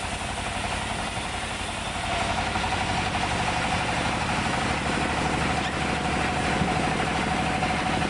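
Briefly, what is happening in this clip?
Band sawmill running steadily with no cut under way, its stationary engine driving the blade as it spins free.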